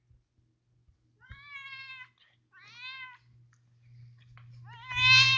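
Pet cat meowing: a faint short call at the start, two meows in the middle, and a loud meow near the end.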